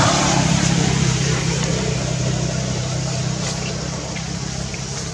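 A motor vehicle's engine droning steadily, gradually fading away.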